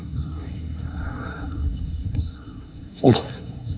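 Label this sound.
fishing rod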